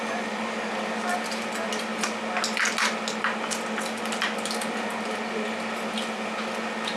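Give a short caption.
Steady low hum of running aquarium equipment, broken by a few short clusters of watery splashes and clicks.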